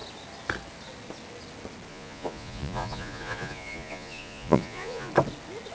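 Irregular sharp knocks and slaps at the hull of a small radio-controlled model boat lying against a concrete quay wall, several in quick succession from about four and a half seconds in, over a faint steady hiss.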